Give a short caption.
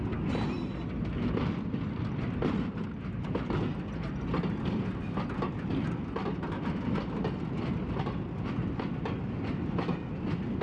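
Empty open-top freight wagons rolling slowly past, their steel wheels clicking and clanking continuously on the rails over a steady low rumble.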